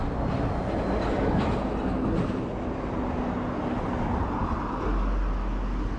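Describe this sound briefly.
Bicycle riding over paving slabs: steady tyre-rolling and rattling noise, with wind rumbling on the microphone in gusts and short knocks as the wheels cross the joints between slabs.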